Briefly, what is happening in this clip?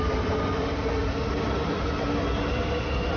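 Two electric commuter trains passing each other on adjacent tracks: a steady rumble of wheels on rail, with several humming tones that drift slowly in pitch as the trains go by.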